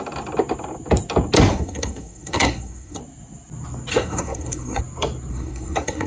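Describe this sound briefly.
Plastic clicks, knocks and rattles of ink cartridges being handled and unclipped in the cartridge holder of a Canon iP2770 inkjet printer.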